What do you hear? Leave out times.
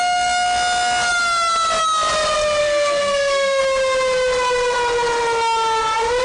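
Pole-mounted rotating outdoor warning siren sounding during a test, very loud.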